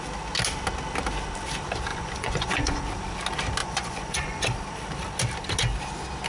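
Sharp plastic clicks and knocks of a steering-wheel airbag module being handled, its connectors clipped in and the module pressed into the wheel hub, several scattered clicks with a couple of louder knocks.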